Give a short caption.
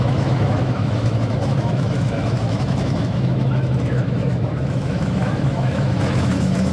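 Two dragsters' engines idling loudly together, a steady low rumble.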